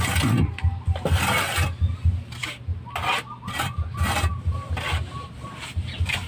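Mason's hand tool scraping and rubbing over a rough cement wall in quick, uneven strokes, several a second.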